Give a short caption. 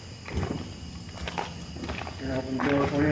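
Footsteps and scattered light clicks.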